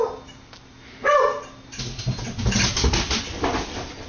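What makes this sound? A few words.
dog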